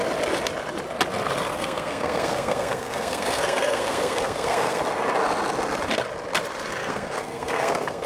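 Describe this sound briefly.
Skateboard wheels rolling over pavement in a steady rumble, with a few sharp clacks along the way, some in quick pairs.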